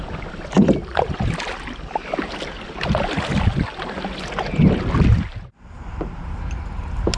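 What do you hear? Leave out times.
Kayak being paddled: paddle strokes splashing in the water.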